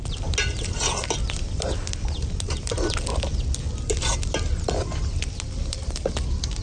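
Sliced onions frying in a steel pot over a wood fire, stirred with a steel ladle that clinks and scrapes against the pot with many sharp knocks.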